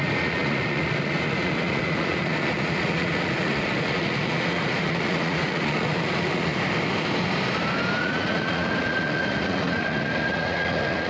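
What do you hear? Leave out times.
Airbus A319 jet airliner's twin turbofan engines at takeoff power.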